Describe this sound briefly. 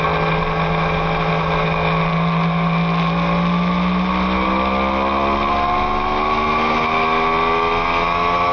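2009 Yamaha YZF-R1's crossplane inline-four engine running hard at speed, heard from a camera mounted on the bike.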